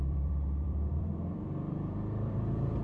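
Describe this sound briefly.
A car door shuts with a heavy thump.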